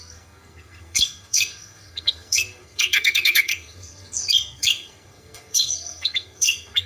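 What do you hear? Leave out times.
Caged kacial songbird singing: a rapid run of short, sharp chirps, broken by a few louder trilled phrases, under a faint steady low hum.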